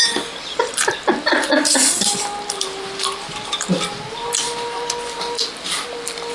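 Light clicks and taps of a drinking glass and spoons on plates at a dining table, scattered irregularly through, with faint steady tones underneath.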